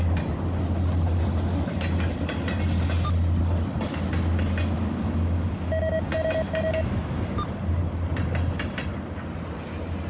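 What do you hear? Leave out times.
Norfolk Southern freight train.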